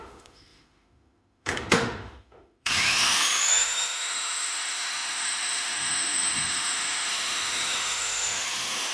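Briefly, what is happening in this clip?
Electric torque wrench's 800 W motor running with a high whine in two runs.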